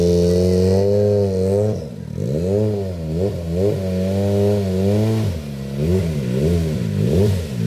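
Ford Fiesta RS WRC rally car's turbocharged 1.6-litre four-cylinder engine held at steady revs for about two seconds, then blipped up and down in a series of quick revs.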